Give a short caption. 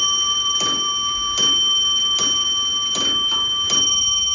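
French 1850 ormolu mantel clock with a thread-suspended pendulum movement ticking steadily.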